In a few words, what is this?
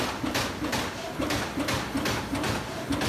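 turret punch press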